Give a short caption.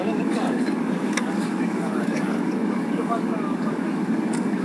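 Steady rumble of engine and airflow noise inside the cabin of a Ryanair Boeing 737 descending on final approach.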